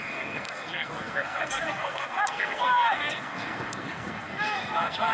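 A short, steady, high-pitched umpire's whistle blast just after the start, followed by scattered distant shouts and calls from players on the football ground.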